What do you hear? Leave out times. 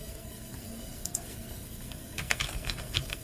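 Computer keyboard typing while entering login credentials: a few single key clicks.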